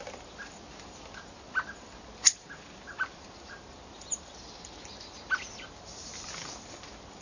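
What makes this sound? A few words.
hawfinch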